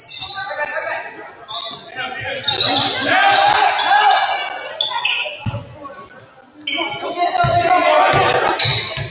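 Basketball dribbled on a hardwood gym floor, its bounces repeating, mixed with short high sneaker squeaks and players' shouted voices, all echoing in the large hall. The sound dips briefly past the middle, then the dribbling picks up again.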